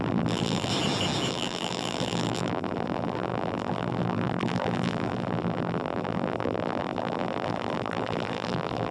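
Wind on the microphone and sea water washing against a stone breakwater. A high, even buzz begins about half a second in and lasts about two seconds, and a few faint clicks come later.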